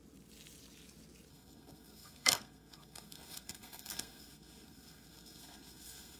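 Handling noises: soft rustling and crinkling, with one sharp click about two seconds in and a few softer ticks after it.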